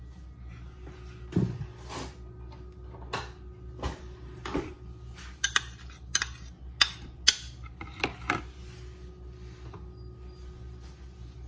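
A metal spoon scraping and tapping against the inside of a small metal bowl, scraping out the last of the melted butter: a string of sharp clinks between about one and a half and eight and a half seconds in. A low steady hum runs underneath.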